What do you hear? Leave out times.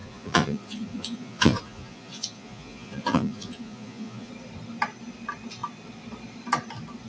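Irregular clicking and metal knocks from a hand can opener being worked on a can of green beans that will not open easily.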